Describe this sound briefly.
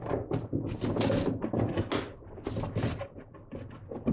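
Plastic inner fender liner of a Honda Accord being pulled back and flexed by hand in the wheel well.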